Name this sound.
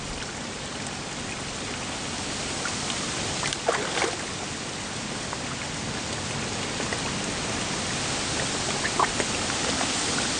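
fish splashing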